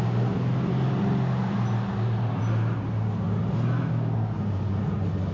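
Electric go-kart running with a steady low hum that shifts in pitch a couple of times, over a constant rush of noise.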